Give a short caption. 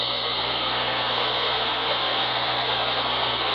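Steady hiss with a low, even hum underneath, the self-noise of a Hi-8 camcorder recording underwater.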